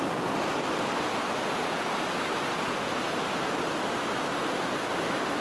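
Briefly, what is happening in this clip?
Ocean surf breaking and washing up a sandy beach: a continuous rushing wash that swells and eases gently as each wave comes in.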